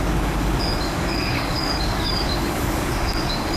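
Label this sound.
songbird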